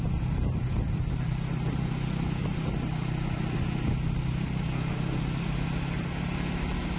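Moving road traffic: a steady low engine drone with tyre and wind noise.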